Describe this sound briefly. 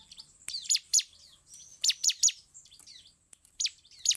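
Bar-winged prinia (ciblek) calling.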